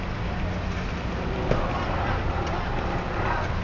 Soundscapes > Other
250801 192132 PH Ferry boat loading then leaving
Ferryboat loading, then leaving. I made this recording in the harbour of Calapan city (Oriental Mindoro, Philippines), from the deck of a ferryboat. One can hear the vehicles (cars, motorcycles and trucks) loading the ship while people are talking and shouting on the pier. When finished, the gates of the ship are activated (at #9:59) and closed, while the horn can be heard at #10:17 I really like this last part ! ;-) Recorded in August 2025 with a Zoom H5studio (built-in XY microphones). Fade in/out applied in Audacity.
harbour, motorcycles, squeak, vehicles, boom, Philippines, ferry, machinery, pier, load, heavy, noisy, port, engine, ship, field-recording, squeaking, loud, machine, Calapan-city, ferryboat, cars, voices, trucks, loading, atmosphere, bang, noise, boat, siren